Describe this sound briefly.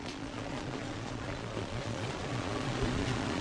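A steady machine hum under a rushing noise like running water, which grows louder, with a few light clicks and knocks.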